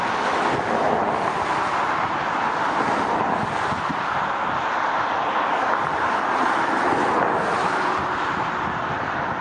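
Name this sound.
snow geese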